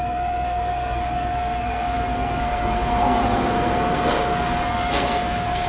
Jaroczynskiego, Poznan - in the back of a restaurant
hum and whine of commercial AC units and exhaust fans on top of a restaurant. Jaroczynskiego street is busy all day long so you can hear a lot of traffic (sony d50 internal mics)
Poznań, Poland, 24 August 2018